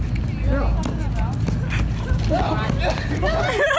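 Outdoor crowd background: several voices talking and laughing at a distance, louder toward the end, over a low steady rumble, with a few light footfalls on concrete.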